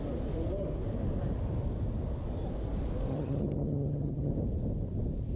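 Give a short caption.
Wind buffeting an outdoor microphone.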